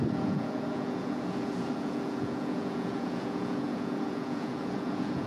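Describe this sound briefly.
Steady mechanical drone of a distant approaching CrossCountry Voyager diesel multiple unit.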